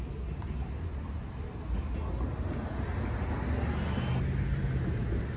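Steady low rumble of road traffic as cars drive over a railroad crossing. About four seconds in it switches abruptly to the rumble of a freight train moving away down the track.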